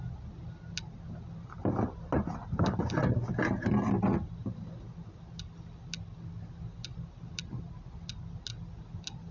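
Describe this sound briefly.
Hard plastic car interior trim pieces handled.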